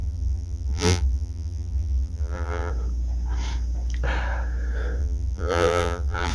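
A man's sharp sniff about half a second in, then several softer, shaky breaths and sniffles: he is fighting back tears.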